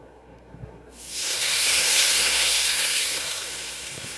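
Raw bone-in country-style pork rib sizzling as it is laid into a hot air fryer basket preheated to 400 degrees. A light tap of the metal tongs comes first; then the sizzle starts about a second in, swells, and slowly dies down.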